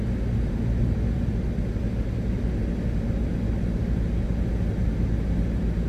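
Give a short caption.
Steady low rumble of a car driving at motorway speed on a wet road, heard from inside the cabin: road and engine noise.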